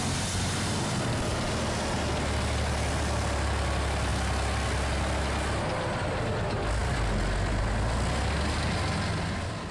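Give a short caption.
BAT-2 tracked combat engineering vehicle's diesel engine running loud, its low engine note shifting as it drives.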